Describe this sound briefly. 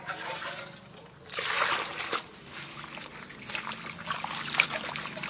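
Water splashing and sloshing in a plastic basin in repeated bursts as hands rub and rinse leafy greens.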